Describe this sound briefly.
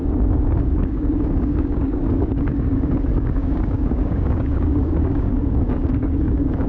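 Steady wind rush over the microphone of a camera riding along on a road bike at race speed, with an unbroken low hum underneath.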